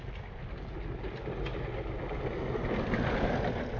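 Mountain bike tyres rolling over a dry dirt trail, with a steady low rumble and a few short rattles from the bike; the noise swells about three seconds in.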